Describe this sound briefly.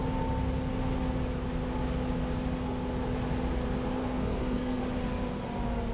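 Volvo B7TL double-decker bus's engine cooling fan whining steadily over low engine and road rumble, the hoover-like whine bus enthusiasts listen for, heard inside the upper deck.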